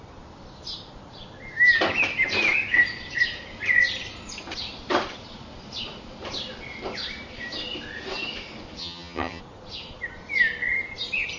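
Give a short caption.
Birds chirp again and again in short rising calls.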